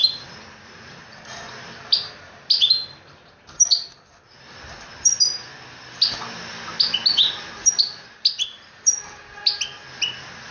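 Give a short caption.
Caged songbird calling in short, sharp chirps, several in quick succession at a time.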